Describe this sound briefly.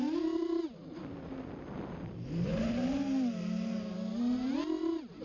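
FPV racing quadcopter's brushless motors (Skytzo 2204 2500 kV) and 5-inch tri-blade props whining, the pitch rising and falling with the throttle.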